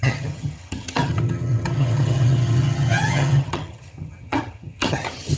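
A steady low electric hum that starts with a click about a second in and stops after about two and a half seconds, with a short rising squeak just before it stops. Several separate knocks follow.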